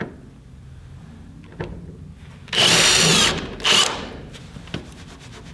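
Kobalt 24-volt cordless drill boring a hole into a wooden ledger board through a steel hanger plate. It runs at full speed with a high whine for most of a second about three seconds in, then gives one short second burst. A few light taps of handling come before and after.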